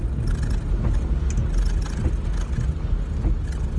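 Steady low rumble of a car's engine and road noise heard from inside the cabin while driving.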